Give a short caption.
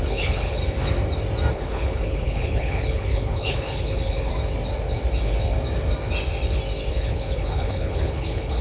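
Rose-ringed parakeet nibbling chapati held in its foot.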